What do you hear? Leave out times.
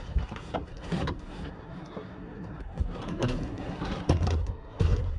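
Plastic kayak being tipped on its side and handled on gravel to empty out water collected during the day: repeated knocks and scrapes of the hull over a low rumble from handling of the boat-mounted camera.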